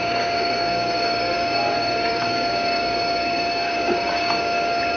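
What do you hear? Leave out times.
Aerated fish holding tank: a steady machine hum with a high whine over bubbling, churning water. A few short splashes and knocks come as a dip net works the tank.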